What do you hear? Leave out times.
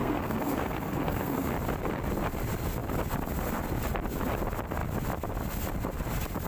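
Wind buffeting the microphone over a small fishing boat's engine and its hull running through the sea at speed, loud and even.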